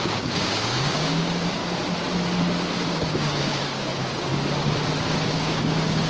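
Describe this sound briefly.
Car engine running as the car drives through deep floodwater, its hum falling and rising several times with the revs, under a steady hiss of water spraying from the tyres and rain. Heard from inside the car.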